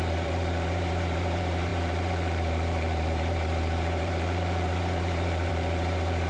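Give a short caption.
Fendt 936 Vario tractor's six-cylinder diesel engine running steadily under load while pulling a Sumo Trio cultivator, heard close up from the bonnet. Its note dips slightly now and then as the load varies.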